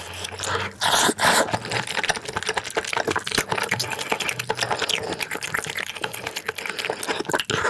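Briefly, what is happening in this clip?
Close-miked eating sounds of a person eating black-bean-sauce noodles and rice: irregular chewing and mouth noises mixed with short clicks and scrapes of a utensil on the metal tray.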